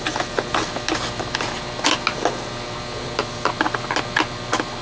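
Screw being worked into a corner of a plastic FPV goggle housing by hand: scattered, irregular light clicks and taps of the tool and fingers on the plastic, with a few sharper clicks about two seconds in.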